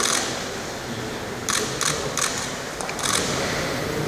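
Camera shutters clicking: a handful of short sharp clicks, several in quick succession, over quiet room tone.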